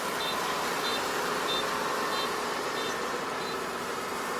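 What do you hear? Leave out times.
Iseki ER470 rice combine harvester running with its cutting and threshing machinery working.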